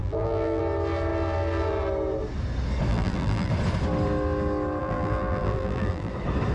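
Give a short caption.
Amtrak passenger train sounding its air horn, a chord of several notes, in about ten blasts of varying length as it approaches.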